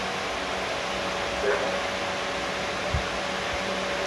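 Steady background hiss of room tone, with a faint brief sound a little before two seconds in.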